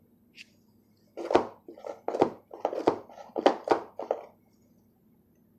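Plastic trading-card holders being handled: a run of short clicks, knocks and scrapes as the cards are picked up, swapped and set down, bunched between about one and a half and four and a half seconds in.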